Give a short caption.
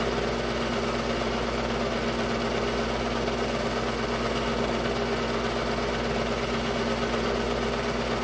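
Technicolor 810 8mm film-loop projector running: a steady, unchanging mechanical drone from its motor and film-transport mechanism.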